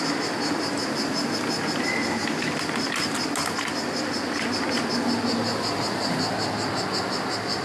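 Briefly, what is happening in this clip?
Desktop PC running with a steady fan hum and a faint, steady high-pitched whine, while keyboard keys click now and then.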